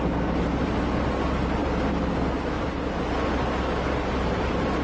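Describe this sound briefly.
Off-road vehicle's engine running steadily as it crawls along a steep slickrock ridge, heard through an onboard camera microphone as a continuous rumbling noise with a faint engine hum beneath it.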